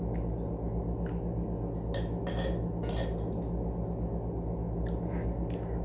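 A handful of light clinks from a metal spoon against a ceramic plate while eating, over a steady low hum.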